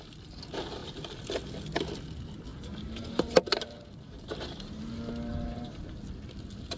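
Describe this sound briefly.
Plastic bait cooler being opened and handled, with sharp clicks and knocks of the lid and hands rummaging through live mud crabs.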